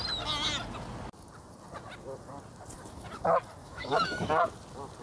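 Canada geese honking: a few calls near the start, then a run of louder honks about three and a half to four and a half seconds in.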